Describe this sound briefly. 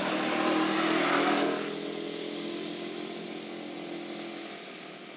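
A motor vehicle driving past.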